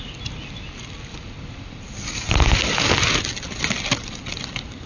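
Low background hush, then a short rustle with a few sharp clicks from about two to four seconds in: handling noise as the baited fishing line is lowered back into the eel hole.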